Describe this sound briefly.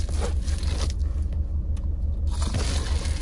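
A sheet of Reflectix foil-faced bubble insulation crinkling and scraping as it is handled and smoothed flat.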